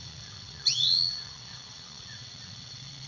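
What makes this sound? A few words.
canary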